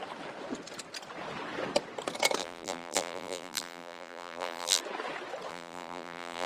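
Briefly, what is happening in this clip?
Water sloshing and gurgling along a sailboat's hull in light air, with scattered sharp clicks and knocks over it.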